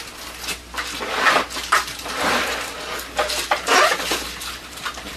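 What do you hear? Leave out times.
Cardboard box and packaging being handled as an aquarium LED light fixture is unpacked.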